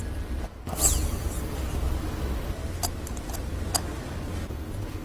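Steel tweezers clicking and tapping against a mechanical watch movement as small parts are set in place: a few short, sharp metallic ticks, the loudest about a second in, over a steady low hum.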